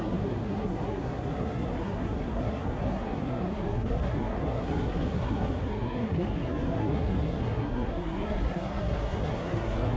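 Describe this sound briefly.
Wind buffeting the microphone over ocean surf washing against shoreline rocks, a steady rushing noise with no break.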